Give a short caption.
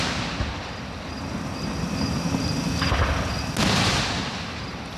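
Aerial firework shells bursting overhead.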